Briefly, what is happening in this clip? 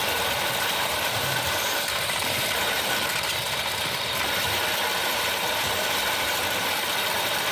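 Drill press running as a twist drill bit cuts through a steel strip: a steady motor hum with a constant high whine from the bit in the metal.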